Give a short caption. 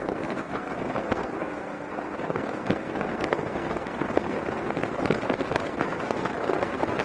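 Go-kart engine heard from a camera mounted on the kart, running at speed, its pitch rising and falling with the throttle through the corners. Other karts run close ahead.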